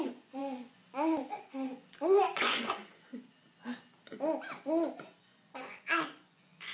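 Baby laughing and babbling in short repeated bursts, with louder breathy laughs about two seconds in and near the end.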